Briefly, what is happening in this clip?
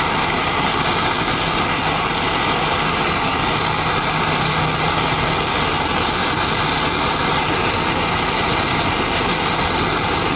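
Handheld gas torch burning with a steady rushing hiss, heating heat-shrink tubing over a battery cable lug.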